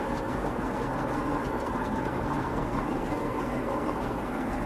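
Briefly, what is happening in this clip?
MerCruiser 305 V8 marine engine idling steadily, with cooling water spraying out of its block, which has fractured along the side from improper winterization.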